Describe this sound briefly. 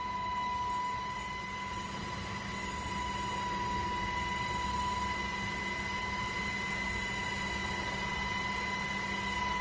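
Navy helicopter heard from inside its cabin while lifting off a ship and climbing: a steady loud drone of rotor and engines with a constant high whine over a low rumble.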